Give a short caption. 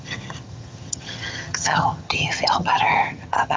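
A woman whispering softly and intermittently.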